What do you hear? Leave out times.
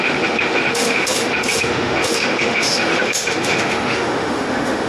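Power press running with a steady motor hum and sharp metal knocks as parts are punched.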